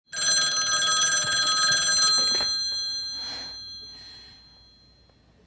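Landline telephone bell ringing once, starting suddenly after a brief silence: loud with a fast rattle for about two seconds, then dying away.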